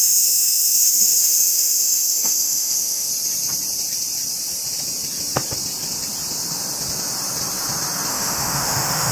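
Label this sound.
insects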